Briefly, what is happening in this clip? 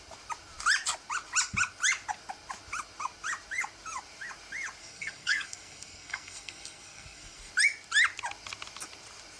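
Three-week-old rough collie puppies squeaking and whimpering as they jostle under the mother to nurse, in quick runs of short high cries.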